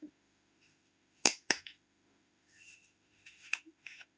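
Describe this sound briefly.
Small plastic toy medicine bottle handled close to the microphone: scattered sharp plastic clicks and taps.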